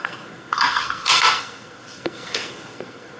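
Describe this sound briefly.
Electric kettle being handled: a string of short plastic clicks and knocks as the kettle is lifted, tilted and set back on its base, in four small bursts.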